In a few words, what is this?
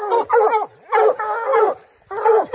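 dog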